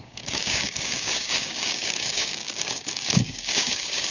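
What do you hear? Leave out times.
Clear plastic bag crinkling and rustling as hands pull it off a boxed statue.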